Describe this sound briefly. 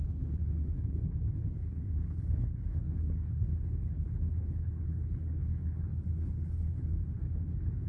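Steady low rumble of a car on the move, heard from inside the cabin: engine and tyre noise, even throughout.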